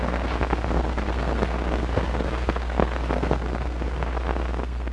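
Dense crackle and hiss of an old film's blank soundtrack, over a steady low hum, with no recorded sound on it.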